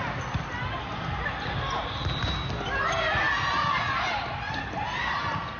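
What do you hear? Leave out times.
Volleyball rally: sharp smacks of the ball being passed, set and hit.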